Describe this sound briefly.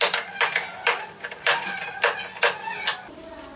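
Screwdriver backing out the stand screws from the TV's plastic back panel.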